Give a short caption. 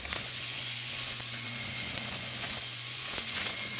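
GreenWorks electric string trimmer running with zip ties in place of cutting line, its motor humming steadily while the spinning ties chop through long grass and weeds with a constant rapid clatter of small hits.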